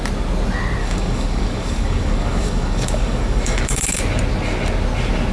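Small clicks and taps from handling a plastic skincare dropper bottle, with a quick cluster of louder clicks about three and a half seconds in, over a faint low hum.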